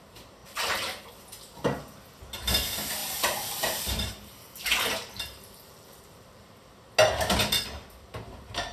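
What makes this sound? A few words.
dishes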